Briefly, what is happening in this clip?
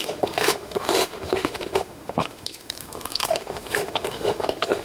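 Close-miked eating: crunchy bites and chewing throughout.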